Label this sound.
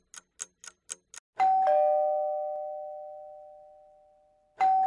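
clock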